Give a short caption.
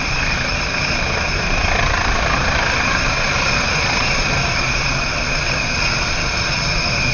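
Helicopter taking off from an offshore oil platform, its rotor and engine a steady drone mixed into a constant rush of wind and sea noise.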